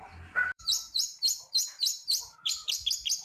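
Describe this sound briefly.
Long-tailed shrike singing vigorously.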